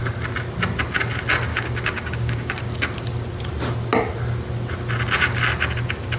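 Small hand carving gouge cutting into a wooden printing block in quick, short scraping strokes, in two bursts, with a single sharp knock near the middle.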